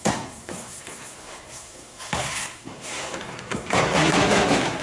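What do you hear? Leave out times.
Hands patting and pressing pan de muerto dough on a sheet-metal baking tray: a few separate knocks.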